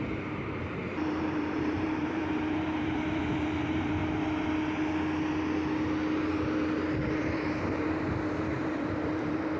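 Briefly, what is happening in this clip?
Diesel engine of a single-drum road roller running steadily.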